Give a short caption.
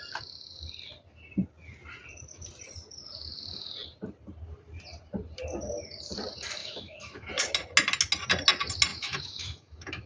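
Ratchet wrench clicking in several runs while a metal hose clamp is tightened, among small metallic knocks and clinks from the tools.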